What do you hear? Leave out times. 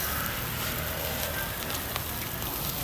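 Skewered pork barbecue and innards sizzling and crackling over a charcoal grill.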